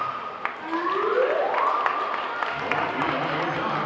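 Crowd noise in a gymnasium: spectators talking and clapping, with a few short sharp knocks and a tone that rises in pitch about a second in and then holds.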